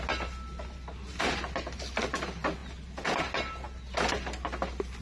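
Dry bamboo being cleared: an irregular string of sharp cracks and knocks from bamboo stems, the loudest about one and three seconds in.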